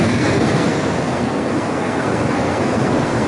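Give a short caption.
Sea waves breaking and washing up a pebble beach.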